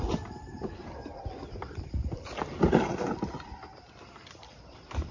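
Irregular knocks and creaks of a pole ladder propped against a tree as someone climbs it, with the loudest knocking about two and a half seconds in.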